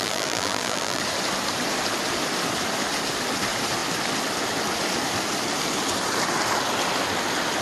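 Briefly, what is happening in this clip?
Mountain creek rushing over rocks.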